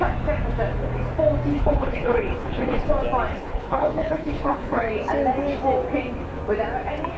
Silverstone Circuit, Towcester, UK - british motorcycle grand prix 2022 ... moto grand prix ...
british motorcycle grand prix 2022 ... moto grand prix qualifying two ... zoom h4n pro integral mics ... on mini tripod ...